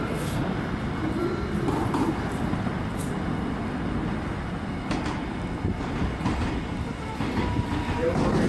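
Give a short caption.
Meitetsu 9500 series electric train pulling into a station platform. The approach builds up.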